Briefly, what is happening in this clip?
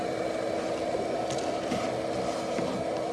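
Bee vacuum running with a steady hum, its hose sucking up the honey bees left in the box.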